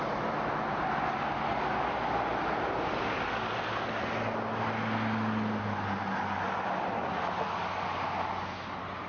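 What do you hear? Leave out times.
Dual-carriageway motorway traffic: a continuous rush of tyre and engine noise from lorries and cars driving past.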